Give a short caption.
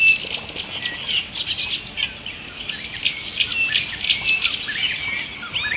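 Wild birds calling: rapid runs of chirps, mixed with short calls that slide downward, overlapping throughout, over a faint steady high hiss.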